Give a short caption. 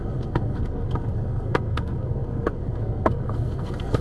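Irregular clicks and ticks of a cardboard cookie box and its wrapping being handled and pried open, a struggle to get into the packaging, over a steady low hum of the car cabin.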